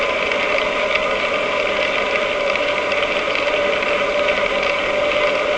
벌집_bee hive...bees hiving in a log under a cliff-face on public land...of about 7 hives there is activity in only 1...there are also many other empty hives along this valley...contact mics hear a pulse inside the structure...condenser mics hear the avian activity in the valley as well as the noise from the nearby road and how it affects the hive...in a news article published this same week it is reported that 'Korean Beekeeping on the brink of collapse as 10 billion honeybees disappear'.